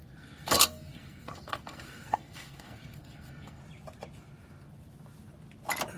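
Metal clanks and clicks from a universal oil-filter wrench and ratchet worked on a spin-on oil filter, trying to break it loose. Two sharp, louder clanks, about half a second in and near the end, with a few lighter clicks between.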